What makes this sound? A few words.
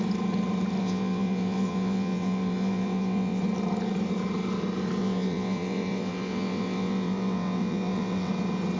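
stand mixer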